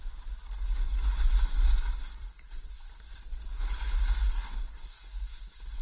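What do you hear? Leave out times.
Snowboard sliding and scraping over packed snow, with wind buffeting a helmet-mounted camera's microphone as a steady low rumble.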